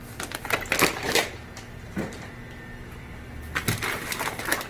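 Plastic fish-shipping bags crinkling and rustling as they are handled and pulled from a cardboard box. The crackling comes in two spells, near the start and near the end, with a quieter stretch between.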